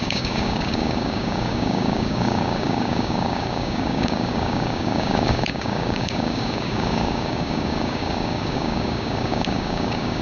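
Grey domestic shorthair kitten purring steadily close to the microphone, with a few sharp clicks over the purr, the loudest about halfway through.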